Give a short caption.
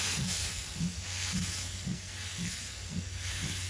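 JNR Class C11 steam tank locomotive (C11 325) pulling away with a train.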